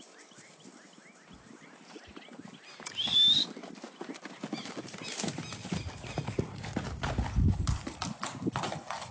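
Hoofbeats of loose horses, a paint horse gelding among them, moving over grass. The hoofbeats grow louder and heavier in the second half. A short, high rising whistle sounds about three seconds in.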